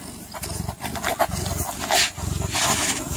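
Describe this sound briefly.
Sphynx mother cat purring softly in a steady on-off rhythm while her newborn kittens nurse.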